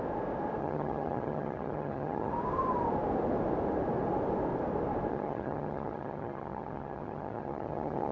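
Small quadcopter drone's motors and propellers running with a steady whine over a rushing noise; the whine rises and falls in pitch about two and a half seconds in and again near the end as the motors change speed.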